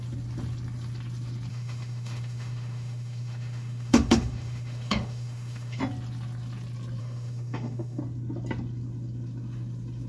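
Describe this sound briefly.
Vegetables and sausage sizzling steadily in a wok over a gas flame while being stirred with a spatula.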